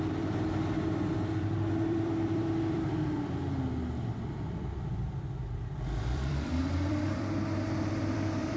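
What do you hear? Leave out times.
Mercedes army truck's diesel engine revving and holding high while the truck, stuck, strains to pull a tank on its trailer.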